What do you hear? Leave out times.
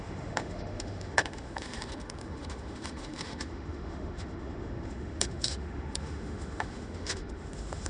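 Handling noise from a phone being moved around by hand.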